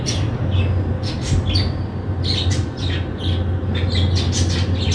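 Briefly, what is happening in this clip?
Birds chirping, many short high calls coming in quick clusters, over a low steady hum.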